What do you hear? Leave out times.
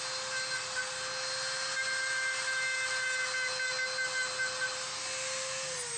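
Electric podiatry nail drill whirring steadily as it grinds down toenails.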